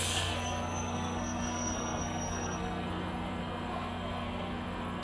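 Metrolink EMD F59PH diesel locomotive idling at close range: a steady low engine drone, with a faint high-pitched whine coming and going above it.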